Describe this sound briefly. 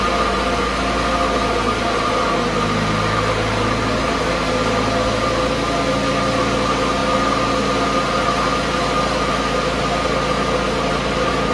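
A machine's engine running steadily under a constant hiss, with a steady high whine and a low engine note that shifts in pitch now and then.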